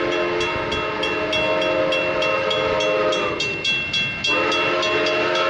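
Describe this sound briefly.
Iowa Interstate 2-10-2 steam locomotive No. 6988's whistle blowing the grade-crossing signal as the train approaches at speed: two long blasts, a short one.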